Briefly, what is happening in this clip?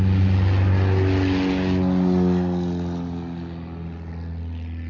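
Single-engine propeller light aircraft taking off.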